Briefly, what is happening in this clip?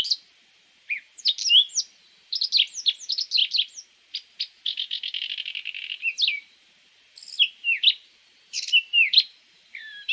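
Small birds chirping and singing: a busy run of short, high chirps and trills one after another.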